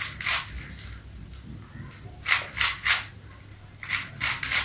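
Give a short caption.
Layers of a plastic stickerless 5x5 Rubik's cube being turned by hand: sharp plastic clicks and clacks at an uneven pace, now and then in quick runs of several turns.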